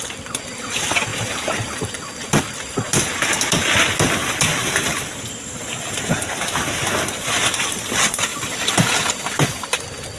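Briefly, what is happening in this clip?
Rustling and snapping of leaves and twigs in forest undergrowth: irregular sharp clicks and cracks over a steady high hiss.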